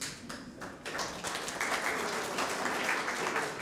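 Audience applauding: a few scattered claps at first, building to a steady round of clapping about a second in.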